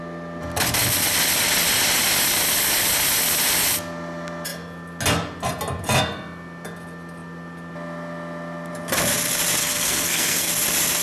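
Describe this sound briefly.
Gasless flux-core arc welding on 2 mm steel with a Parkside PIFDS 120 A1 inverter welder.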